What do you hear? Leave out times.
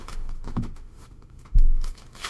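Foil trading-card pack wrappers being torn open and crinkled by hand, a dense run of crackling, with a few dull handling thumps now and then.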